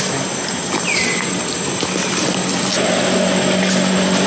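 Outdoor ambience of insects with a steady high-pitched drone, small scattered rustles and clicks in the leaf litter, and one short falling chirp about a second in.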